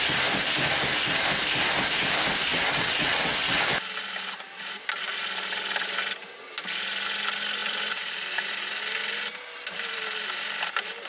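Sapele wood plane body rubbed back and forth on sandpaper taped to a flat board, truing the plane's sole: fast, even scraping strokes, about four a second. The strokes stop abruptly about three and a half seconds in, leaving a faint low steady hum with a few clicks.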